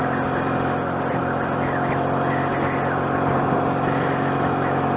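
Motorcycle engine and exhaust running at steady revs while cruising; the pipes are loud and noisy even with dB-killer baffles fitted.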